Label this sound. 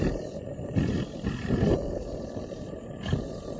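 tractor engine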